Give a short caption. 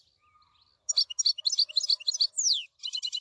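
Wild-caught European goldfinch singing.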